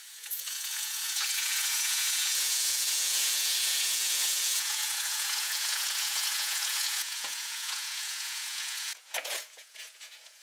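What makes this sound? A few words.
frying pan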